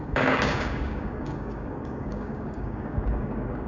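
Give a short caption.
Small clicks and scrapes of a screwdriver tip picking at the glued edge of a Wharfedale Diamond 9.1 woofer cone while the old rubber surround is peeled away. Sharp clicks are scattered throughout.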